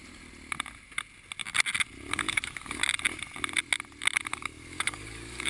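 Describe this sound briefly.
Motorcycle engine heard from on the bike while riding, its pitch climbing and dropping again and again as it accelerates and shifts gears. Wind rush on the microphone and frequent short knocks and rattles from the rough track run through it.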